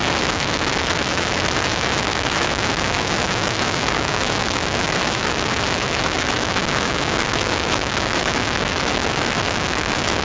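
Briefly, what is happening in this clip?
Steady rushing wind noise over the microphone of an open-cockpit MK Indy R at track speed, which mostly covers the car's Kawasaki ZX-10R inline-four motorcycle engine.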